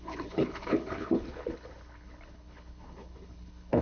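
Milk poured from a carton into a plastic container for about a second and a half, followed about three and a half seconds in by a single sharp knock as a container is set down on the counter.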